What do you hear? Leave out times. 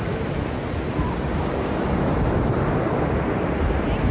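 Small waves breaking and washing up on a sandy shore in a steady wash of surf, with wind rumbling on the microphone.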